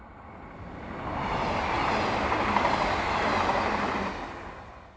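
Express train passing close by at speed, its wheels running over the rails. The sound swells about a second in, stays loud for a couple of seconds, then fades away near the end.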